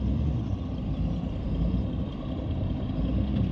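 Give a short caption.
Heavy log truck's diesel engine pulling a loaded log trailer at low speed, its pitch rising and falling several times as it revs through the gears.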